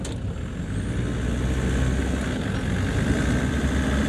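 Land Rover Discovery Td5's five-cylinder turbodiesel engine running steadily at low revs as the lifted truck crawls over rough ground, with one short click about a quarter second in.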